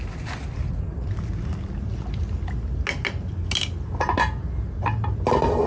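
Cookware knocking: a wooden spoon clinking in a metal pot of grape leaves soaking in water, then a louder cluster of clatters as an enamel lid meets the pot about five and a half seconds in.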